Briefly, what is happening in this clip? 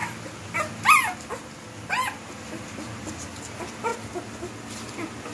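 One-week-old Husky puppies whimpering in short, high squeals that rise and fall.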